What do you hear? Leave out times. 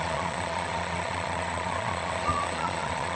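Concrete mixer truck running steadily while it discharges concrete down its chute, with a steady whine over the engine.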